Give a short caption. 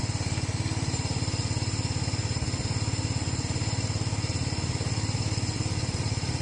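Small engines of garden tractors running steadily as the tractors are driven.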